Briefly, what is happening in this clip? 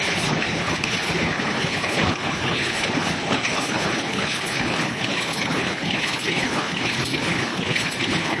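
Paper cup making machine running, a steady mechanical clatter from its feeding and forming mechanism.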